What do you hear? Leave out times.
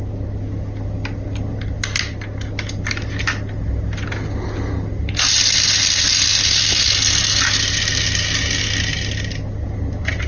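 Light clicks and taps of a metal diecast model car being handled.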